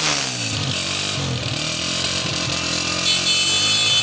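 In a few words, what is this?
motorcycle engine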